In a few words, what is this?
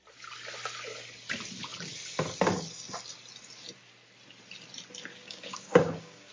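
sink tap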